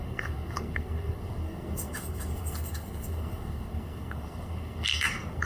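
Light clicks and taps from a small plastic cosmetic pot as loose glitter is tapped out of it over slime, with a louder cluster of sharp clicks about five seconds in, over a faint low hum.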